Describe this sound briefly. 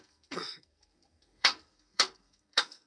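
Wooden mallet striking a wood-carving chisel driven into a log.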